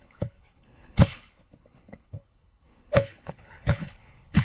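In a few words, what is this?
knocking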